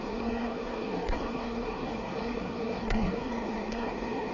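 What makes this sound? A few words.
click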